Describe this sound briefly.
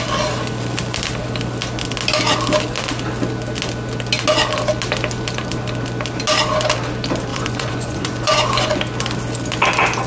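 Metal spoon scraping and clinking against the inside of a glazed clay cazuela, in irregular strokes, as a spoonful of pork lard is stirred and spread over the pot while it melts. A steady low hum sits underneath.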